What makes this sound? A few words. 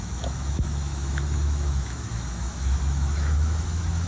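insects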